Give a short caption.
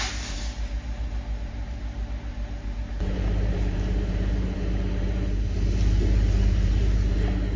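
Cog railway locomotive's engine running steadily at idle, a deep, evenly pulsing drone.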